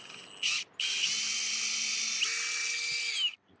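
Cordless drill with a hex nut-driver bit backing out a screw from a metal roof seam: a short burst, then about two and a half seconds of steady whine that steps up in pitch partway through and cuts off suddenly.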